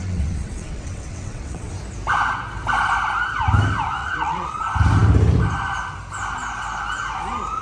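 An emergency vehicle siren starts about two seconds in and keeps wailing and warbling over a low traffic rumble, with two deep rumbles about four and five seconds in.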